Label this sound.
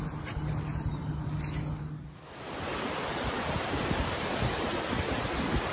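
wind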